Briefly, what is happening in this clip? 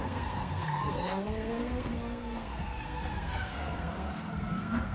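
Drift car engine revving hard under a sideways slide, with tyres skidding on the asphalt.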